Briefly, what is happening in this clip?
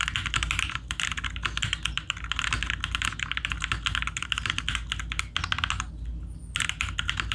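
Continuous fast typing on a Constellation mechanical keyboard with lubed and filmed Konpeitou switches, a polycarbonate plate and GMK keycaps: a dense stream of key strokes with a few short breaks.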